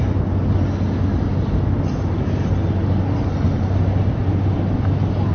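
Steady low urban background rumble, like distant city traffic, with a constant low hum underneath.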